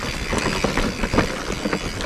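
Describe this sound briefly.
A vehicle travelling over a rough track.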